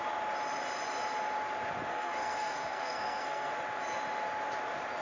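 Passenger train running over curving yard tracks, with a continuous rumble of wheels on rail and a steady whine. High-pitched wheel squeal comes and goes about three times as the wheels grind on the curves.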